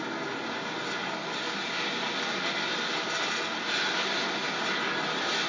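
Steady running noise of a passenger train heard from on board: an even rushing hiss over a low rumble, growing slightly louder in the second half.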